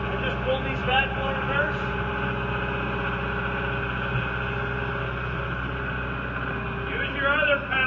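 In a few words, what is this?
skid steer loader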